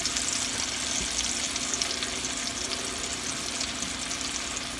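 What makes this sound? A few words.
frying food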